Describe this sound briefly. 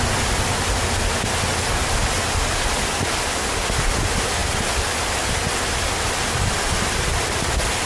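Steady rush of a creek running over rocks and small falls: an even, unbroken hiss of water.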